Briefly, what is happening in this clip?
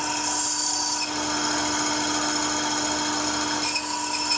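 Bandsaw running with a steady motor hum while its blade cuts through a wooden block, the cutting noise swelling and easing as the block is fed and turned.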